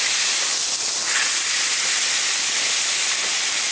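Beef patties topped with thinly sliced onion sizzling on a hot plancha, just pressed flat: a steady high hiss.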